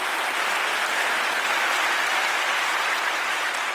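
Large congregation applauding in a big auditorium: a steady wash of clapping from many hands, easing slightly near the end.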